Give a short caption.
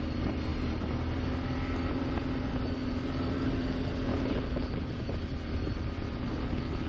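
ATV engine running steadily at a low trail pace, its pitch rising and falling a little with the throttle.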